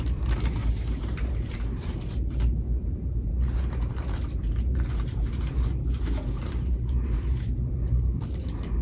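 Paper sterile wrap of a Foley catheter kit being unfolded and smoothed flat, crinkling and rustling in irregular bursts over a steady low hum.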